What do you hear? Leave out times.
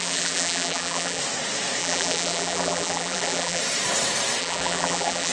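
Stone floor grinding machine running wet, its rotating grinding head scouring the stone floor under a water feed.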